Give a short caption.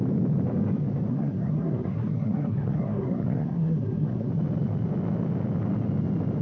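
Steady, deep rumble of an atomic bomb explosion.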